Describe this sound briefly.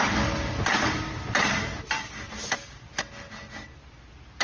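Small metal parts and tools clicking and clinking on a workbench while a pinion shim stack is put together, many separate taps and knocks.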